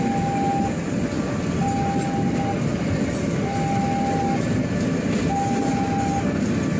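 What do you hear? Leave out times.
Bulk cement hopper wagons of a freight train rolling past with a steady rumble and the click of wheels over rail joints.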